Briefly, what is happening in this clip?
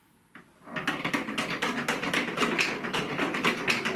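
Many marbles rolling and clattering down a Trix Track marble run, a dense stream of clicks and rattles as they run along the curved track pieces and knock together at the bottom.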